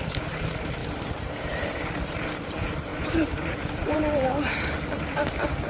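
Low wind noise on the microphone of a camera carried on a moving bicycle, with a faint voice briefly heard about four seconds in.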